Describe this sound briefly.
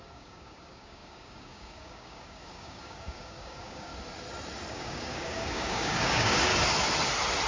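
JR Freight container train hauled by an EF210 electric locomotive approaching and running through the station.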